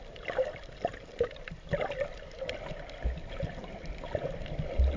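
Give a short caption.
Muffled underwater water movement, a low, uneven sloshing and gurgling heard from below the surface.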